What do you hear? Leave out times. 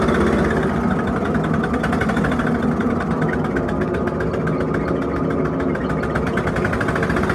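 Briggs & Stratton riding-mower engine converted to a uniflow steam engine, running steadily on high-pressure live steam with a fast, even beat.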